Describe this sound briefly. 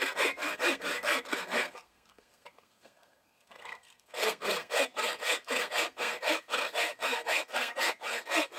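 Hand saw cutting through a dead log in quick, even back-and-forth strokes.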